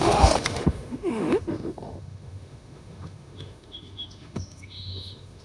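A few knocks and rustles, as from fishing gear being handled, then near quiet lakeside air with a few faint, short, high bird chirps.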